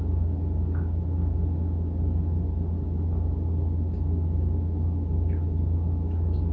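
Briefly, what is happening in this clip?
Steady low hum with a few faint, scattered mouth and chewing clicks from someone eating a greasy, cheesy calzone.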